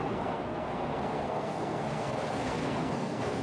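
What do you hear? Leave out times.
Long container freight train running through the station on the nearest track.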